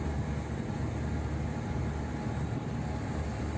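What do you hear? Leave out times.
Car driving at speed on a highway, heard from inside the cabin: steady engine hum with road and wind noise.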